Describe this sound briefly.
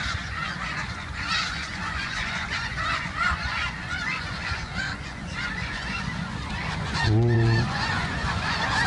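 A large flock of snow geese honking continuously in a dense, overlapping chatter.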